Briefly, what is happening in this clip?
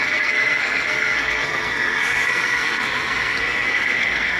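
HO scale model freight train of covered hoppers rolling past on the track: a steady metallic rolling noise of wheels on rails with a high, steady whine, easing off slightly as the train moves along.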